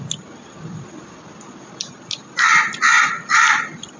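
A crow cawing three times in quick succession, about half a second apart, in the second half. A few faint ticks come earlier, while hands knead the dough mix in a steel bowl.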